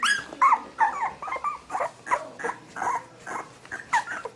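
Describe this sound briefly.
Three-week-old Cavalier King Charles Spaniel puppies whimpering and squeaking.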